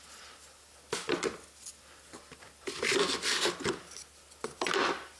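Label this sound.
wood blocks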